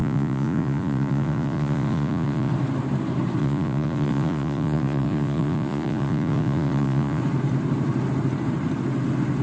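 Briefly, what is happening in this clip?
Boat engine running steadily at constant speed during a water crossing.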